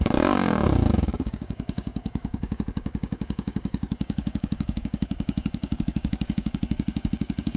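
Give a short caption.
Jawa 42's single-cylinder engine through its stock exhausts with the dB-killer caps removed and set very loud, revved up and back down a few times.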